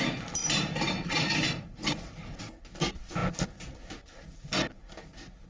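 Handling sounds as the two pieces of a wood-stove heat exchanger are fitted and sealed with fire rope. There are a couple of seconds of rubbing and scraping, then a few sharp knocks.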